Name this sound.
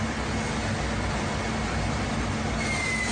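polishing wheel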